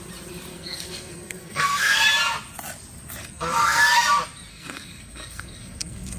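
Farmyard fowl calling twice, each call loud and under a second long, about two seconds apart.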